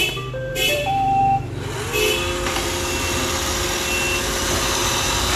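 iRobot Roomba 780 robot vacuum playing its short start-up tune of stepped beeps as its Clean button is pressed. About two seconds in, its brush and vacuum motors spin up with a rising whine and then run steadily.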